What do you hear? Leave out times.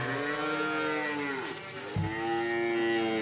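Several Holstein calves bawling again and again, their calls overlapping at different pitches.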